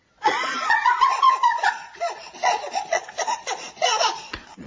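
Loud, high-pitched laughter in a run of bursts, starting about half a second in and breaking off shortly before the end.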